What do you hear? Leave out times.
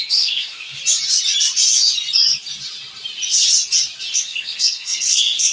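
A colony of zebra finches calling together, a dense, continuous chatter of many short, high chirps.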